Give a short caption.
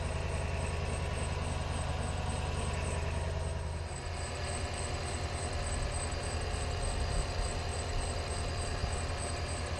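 Toyota Tundra V8 idling just after start-up, with a steady high-pitched squeal from the engine's accessory drive belt: a belt squeal, not the brakes.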